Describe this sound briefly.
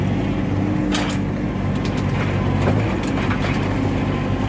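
Skid steer engine running steadily as the machine works a fork-mounted rake over soil and brush, with a few sharp knocks and clacks from the attachment and sticks.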